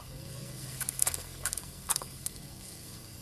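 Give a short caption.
Rooster clucking softly, with scattered sharp clicks and taps, over a low steady hum.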